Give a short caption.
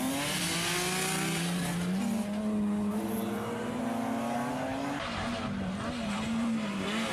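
BMW E36 3 Series rally cars driven hard through a tight turn on tarmac, one after the other.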